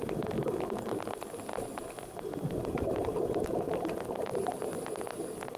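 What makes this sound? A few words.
scuba bubbles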